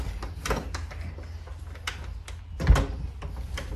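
Clicks and knocks of a door's knob and latch being worked by hand as someone tries to get a locked door open, with a louder knock about three seconds in, over a low hum.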